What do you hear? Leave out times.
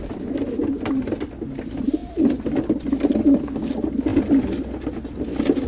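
Many pigeons cooing at once, overlapping in a continuous chorus, with scattered light clicks.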